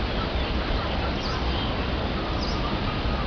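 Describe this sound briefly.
Outdoor background noise.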